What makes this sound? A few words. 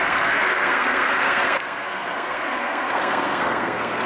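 road traffic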